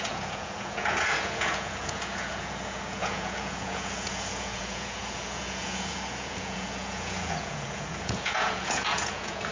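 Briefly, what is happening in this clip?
Steady low engine drone from a heavy vehicle or machine running in the distance, with a few sharp knocks.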